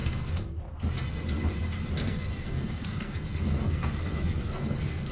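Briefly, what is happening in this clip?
Overhead cable hoist running and hauling a hard-shell rooftop tent.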